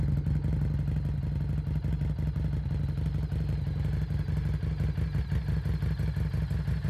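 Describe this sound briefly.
The Harley-Davidson Street XG500's 500 cc liquid-cooled V-twin idling steadily, heard close to the exhaust.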